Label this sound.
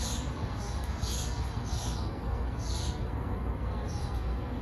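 animal chirps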